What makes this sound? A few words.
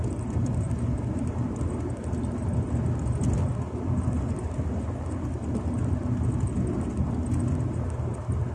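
car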